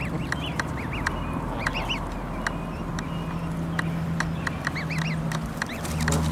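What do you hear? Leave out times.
Canada goose goslings peeping, high short notes in quick clusters, with small sharp clicks as the geese pluck grass.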